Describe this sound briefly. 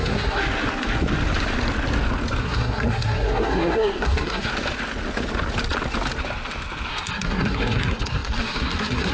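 2020 Specialized Turbo Levo electric mountain bike riding down a rocky trail: wind buffeting the action camera's microphone, tyres rumbling over dirt and rock, and many sharp clicks and rattles from the bike over rough ground.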